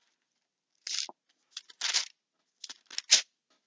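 Pages of a Bible being turned by hand: a series of short paper rustles, starting about a second in.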